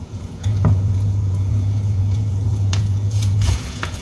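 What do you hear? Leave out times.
Egg-dipped bread squares sizzling in hot oil in a frying pan. A few light knocks sound as pieces are set into the pan.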